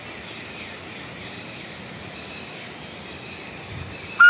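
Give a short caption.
Steady outdoor background noise.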